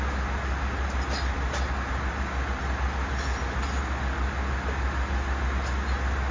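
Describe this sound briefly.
Steady cabin noise of an Airbus A319 airliner, its engines and airflow heard from inside the cabin, with a few faint clicks.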